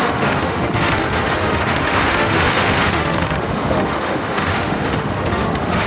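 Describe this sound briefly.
Wind rushing over the microphone of a moving motorcycle, a loud steady noise that buries any engine note.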